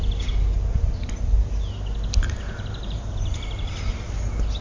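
Small birds chirping in short, rapid trills, with a steady low rumble on the phone's microphone.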